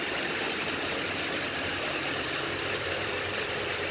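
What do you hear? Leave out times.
2007 Chevrolet Silverado 2500HD pickup's engine idling steadily.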